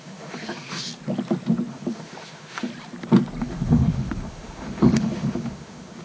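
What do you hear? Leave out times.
Waves slapping against the hull of a plastic Hobie Pro Angler fishing kayak, with wind on the microphone. Scattered sharp clicks and knocks come from the rod and spinning reel gear as a hooked fish is reeled in.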